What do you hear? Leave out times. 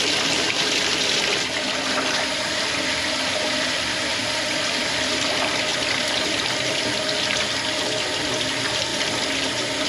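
Water running in a strong, steady rush.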